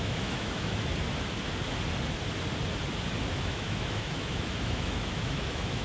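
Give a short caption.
Waterfall rushing steadily over a rock ledge: a constant, even rush of falling water with a deep low rumble underneath.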